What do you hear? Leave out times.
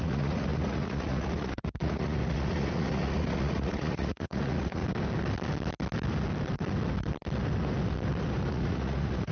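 A convoy of many motorcycles riding together, engines running under heavy wind rumble on the moving microphone. The sound is loud and dense throughout, cutting out for an instant a few times.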